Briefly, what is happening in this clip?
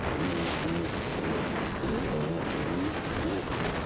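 Racing ATC three-wheeler engine heard from on board, revving up and down again and again as the rider works the throttle around the track.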